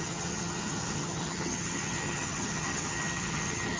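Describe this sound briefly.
Kubota DC-70 rice combine harvester running steadily while cutting rice: the diesel engine's even drone over the clatter of the header and threshing machinery.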